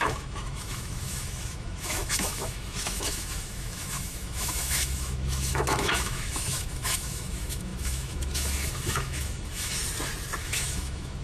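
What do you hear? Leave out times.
Paper pages of a hardbound sketchbook being turned and smoothed flat by hand: soft, irregular paper rustling and sliding, with a few sharp clicks as pages and the cover are handled.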